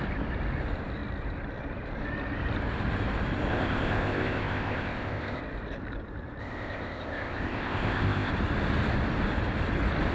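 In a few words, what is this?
wind noise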